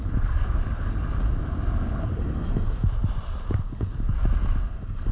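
Wind buffeting an action camera's microphone during a fast ski descent, with skis scraping over firm groomed snow and irregular low thumps as they chatter across the surface.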